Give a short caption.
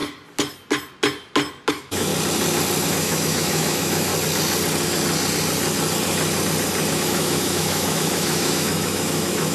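About ten quick hammer blows on a leather boot sole over an iron last.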